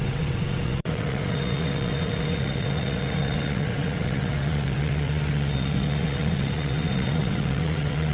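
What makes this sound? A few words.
engine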